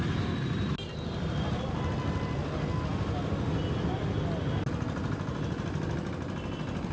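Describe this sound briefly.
Busy street ambience: several people talking at once over motor traffic.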